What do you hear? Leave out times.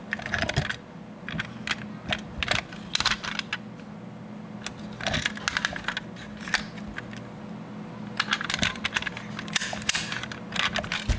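Die-cast metal toy cars clicking and clinking as they are handled.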